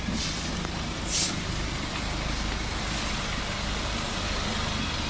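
Street traffic with a heavy vehicle running, a steady low rumble under an even hiss. There is a brief high-pitched tone at the very start, then two short hisses about half a second in.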